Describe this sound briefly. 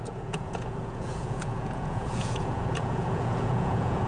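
Car engine running, heard from inside the cabin: a steady low hum that grows gradually louder, with a few faint clicks.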